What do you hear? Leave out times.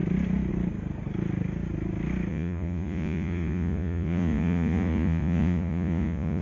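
Suzuki RMX450Z single-cylinder four-stroke dirt bike engine running under load on a trail, revving up and down with the throttle.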